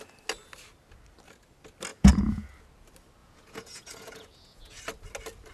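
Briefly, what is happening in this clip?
Metal parts of a chainsaw mill frame clinking and rattling as they are handled and fitted together, in scattered short clicks.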